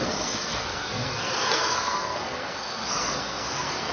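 Electric radio-controlled race trucks running laps: thin, high motor whines rising and falling as they speed up and slow down, over a steady hum of hall noise.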